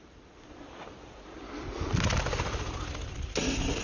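Red grouse flushing from heather: a sudden loud whirr of rapid wingbeats about two seconds in, fading as it flies off, with a second shorter burst near the end.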